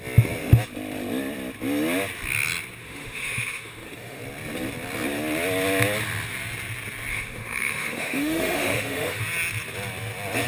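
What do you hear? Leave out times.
KTM dirt bike engine revving up and down over and over as it is ridden along a rough trail, its pitch rising and falling with the throttle.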